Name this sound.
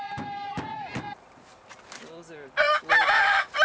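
rooster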